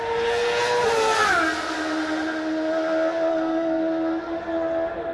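A superbike racing motorcycle passes at very high speed. Its engine note drops sharply in pitch with a rush of noise about one and a half seconds in, then carries on at a lower, steady pitch.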